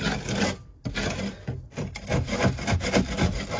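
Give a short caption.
A metal scraper scraping dried, caked chicken droppings off a wooden board in repeated strokes, with short pauses between them.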